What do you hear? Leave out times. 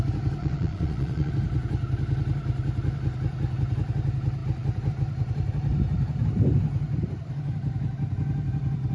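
A 2021 Suzuki SV650X's V-twin engine idling steadily through an aftermarket stainless megaphone-style muffler.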